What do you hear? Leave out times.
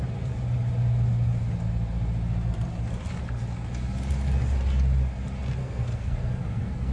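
A four-wheel-drive vehicle's engine running steadily at low speed, heard from inside the cab as it labours up a rough, bumpy dirt track, with occasional faint knocks and rattles from the bouncing vehicle.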